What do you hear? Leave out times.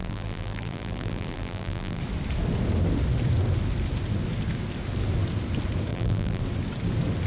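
Heavy rain falling steadily in a thunderstorm, with low rolls of thunder rumbling through it that swell and fade several times.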